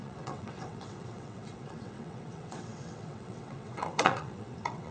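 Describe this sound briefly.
Scattered metallic clicks and scrapes of a screwdriver working at the small screws in the metal case of a 1949 R.C. Allen Model 75 mechanical adding machine.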